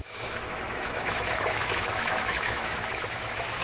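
Liquid splashing and pouring, heard as a steady rushing wash that starts a moment in.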